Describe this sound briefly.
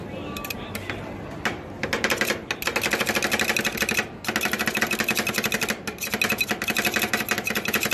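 Two metal spatulas rapidly chopping and scraping ice cream mix on the steel cold plate of a rolled ice cream machine.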